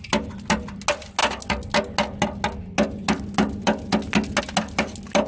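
Hammer tapping repeatedly on the rusty steel rear chassis rail of a Land Rover Discovery 2, about four sharp knocks a second, tap-testing the rail for rot.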